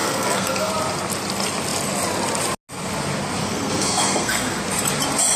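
Steady sizzling hiss of oil in a tabletop deep fryer, with faint chatter and a few sharp clinks of tableware, the loudest near the end. The sound cuts out for an instant about halfway through.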